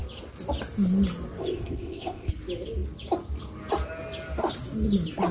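Birds calling: a steady run of short, high, falling chirps, about three or four a second, with a few brief lower calls between them.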